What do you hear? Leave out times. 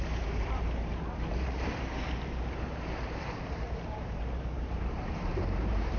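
Steady low engine rumble of a vaporetto (Venetian water bus) under way, with wind buffeting the microphone and water rushing past the hull.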